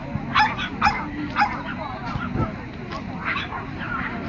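Small dogs yapping: three sharp high yaps about half a second apart in the first two seconds, then a few fainter ones, over a steady background murmur.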